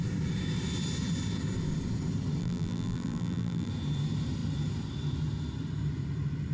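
Airplane engines running with a steady low drone and a faint high whine that comes and goes.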